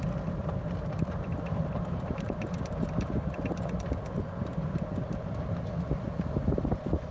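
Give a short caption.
Golf cart driving along a paved street: a steady low running hum, with irregular rattles and knocks from the cart.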